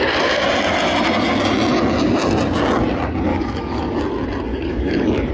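Military jet taking off, a loud jet roar that is strongest at the start and fades steadily as the aircraft climbs away.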